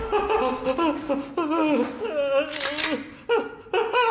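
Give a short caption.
A man groaning and crying out in pain, his voice wavering and bending in pitch.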